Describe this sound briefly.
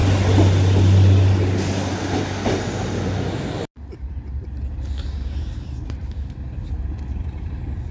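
Diesel locomotive engine running with a deep, steady note.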